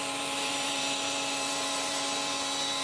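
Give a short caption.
Table saw running with a steady motor hum while its blade cuts through a wooden board fed along the rip fence.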